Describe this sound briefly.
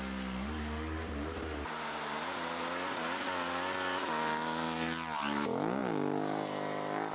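Yamaha Ténéré 700's parallel-twin engine revving hard and changing gear as the bike is ridden past several times.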